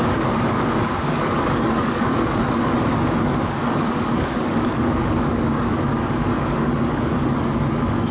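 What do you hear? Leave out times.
Montreal Metro Azur (MPM-10) rubber-tyred train pulling out of the station.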